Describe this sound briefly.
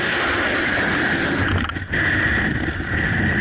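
Wind rushing loudly over the camera's microphone in free fall.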